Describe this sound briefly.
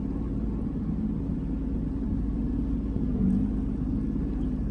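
Personal watercraft engine running steadily, an even low drone that holds its pitch.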